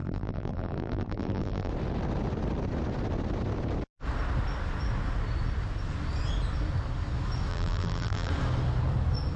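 Car driving along a road: steady engine and road noise. It breaks off for an instant about a third of the way in.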